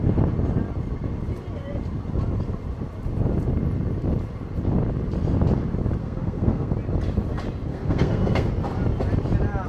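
Passenger train coach running along the track: a steady rumble with the clatter of wheels on the rails, and voices in the background.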